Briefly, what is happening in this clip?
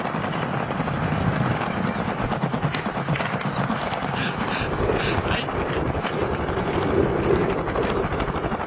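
Skateboard wheels rolling over plaza paving tiles: a continuous rumble with a rapid clatter over the tile joints, broken now and then by the snap of a tail pop and the crack of a board landing during a line of flatground tricks.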